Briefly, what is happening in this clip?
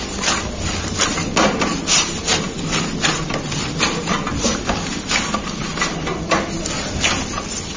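Hands kneading wheat-flour and fenugreek dough in a stainless steel plate: irregular soft taps and squishes of the dough against the steel.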